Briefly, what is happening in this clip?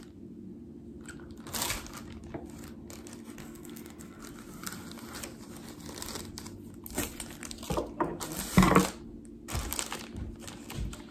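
Plastic piping bags and their plastic wrapping crinkling and rustling as they are handled and opened.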